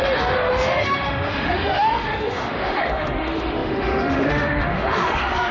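Several high children's voices calling out and chattering over one another in a sports hall during a youth futsal match.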